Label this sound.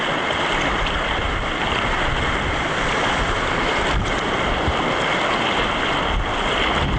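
river water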